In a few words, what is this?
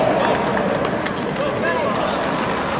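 shouting players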